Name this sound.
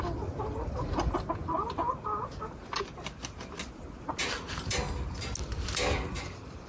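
chickens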